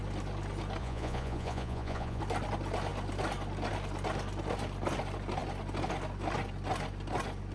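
Tractor engine running steadily under load, driving a PTO post hole auger that bores through asphalt grindings and fill. Irregular crunching and scraping from the auger bit grinding on stones grows busier in the second half.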